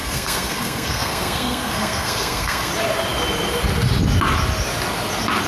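Flip-flop footsteps slapping on a tiled floor, a few sharp slaps about two-thirds of the way in, over a short low rumble that is the loudest sound.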